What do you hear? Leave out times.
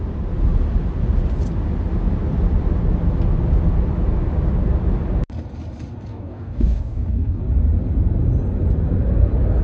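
Road and tyre rumble heard from inside a 2022 Tesla Model Y Long Range electric SUV on the move.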